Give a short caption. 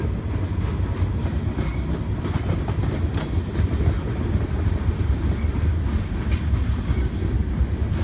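Freight train cars rolling past close by, their wheels on the rails making a steady low rumble with a few sharp clicks scattered through.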